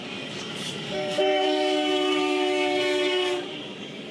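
Canadian National freight locomotive's air horn blowing a chord of several notes while sounding for a grade crossing, over the rumble of the passing train. A blast ends just after the start, and a long blast follows from just under a second in to about three seconds in. The sound is picked up by a trackside railcam microphone.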